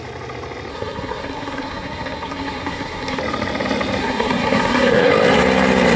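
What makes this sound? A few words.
paramotor engine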